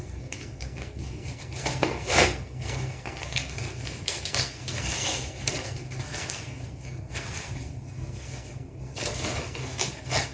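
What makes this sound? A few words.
paper rustling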